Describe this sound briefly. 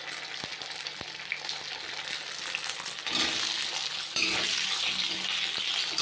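Pieces of steamed rice dumpling (fara) sizzling in hot oil in a metal kadhai, stirred with a metal spoon that scrapes and knocks against the pan every few moments.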